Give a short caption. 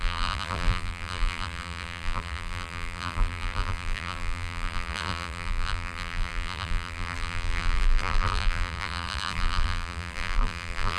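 Mountain bike descending a dirt forest singletrack at speed: tyres rolling over dirt and roots with a continuous hiss, and frequent knocks and rattles from the bike over bumps, over a steady low rumble.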